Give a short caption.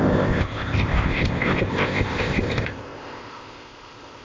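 Large knife crunching through a bonefish's backbone and scales on a wooden board: a quick run of sharp cracking clicks, over a steady rush of wind and surf.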